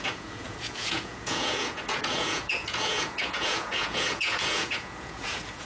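A thin pointed metal hand tool scraping and tapping on sheet aluminum in irregular short strokes, while a new wing skin is marked out from a pattern. The sound cuts off suddenly near the end.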